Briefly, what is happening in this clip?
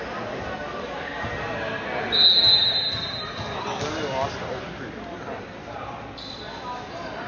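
A volleyball rally echoing in a large gymnasium.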